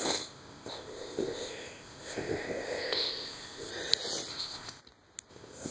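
Close, breathy sniffles and snuffling breaths in short bursts about a second apart, followed by a few sharp clicks of the phone being handled near the end.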